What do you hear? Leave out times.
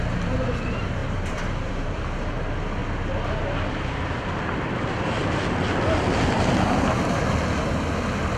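Street sound: cars and a truck driving past, with people talking in the background.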